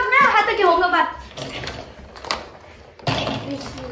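A child speaking for about a second, then soft handling sounds with one sharp click about halfway through, as plastic Easter eggs are handled over a steel bowl.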